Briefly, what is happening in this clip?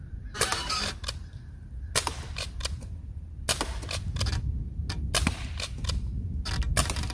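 Crosman 622 CO2 .22 pellet rifle firing shot after shot: sharp cracks, some coming in quick groups, mixed with the clack of the pump action being worked between shots. A low rumble runs underneath.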